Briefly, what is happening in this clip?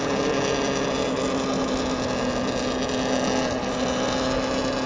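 Talaria XXX electric dirt bike's motor and drivetrain whining steadily while it is ridden at an even speed, over a rushing of wind and tyre noise.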